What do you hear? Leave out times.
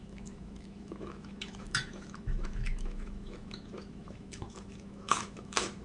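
Close-miked chewing and crunching of steamed apple snail meat and raw leafy greens: many short, separate crisp crunches and mouth sounds.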